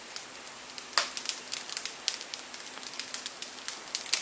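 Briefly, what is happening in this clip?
Crust of a freshly baked rye levain pain de campagne crackling as the loaf cools.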